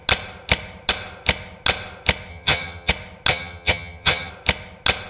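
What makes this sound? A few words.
ticking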